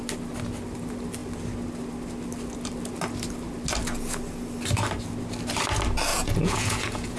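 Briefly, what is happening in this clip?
Paper wrapper and cardboard burger box rustling and crinkling as hands handle a burger.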